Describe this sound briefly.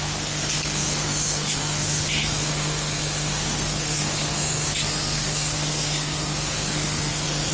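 Garbled sound of a scrambled analogue pay-TV broadcast taped on VHS: a steady low hum under hiss.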